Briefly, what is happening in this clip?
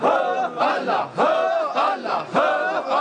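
A crowd of men chanting loudly in unison, a short religious phrase repeated over and over in a steady rhythm.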